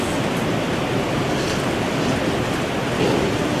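Steady, even hiss of background room noise with no distinct event.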